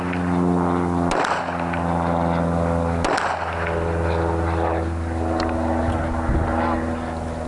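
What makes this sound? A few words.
pistol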